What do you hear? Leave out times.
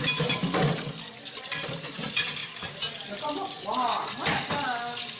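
Raw shrimp being handled in a steel pot, with light clinks of metal, over a steady high hiss of frying. Voices talk in the background throughout.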